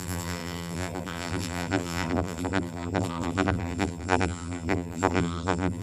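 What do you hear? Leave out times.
Irregular metallic clicks and knocks from a tubular steel K-member and its bolts being worked into place under a car.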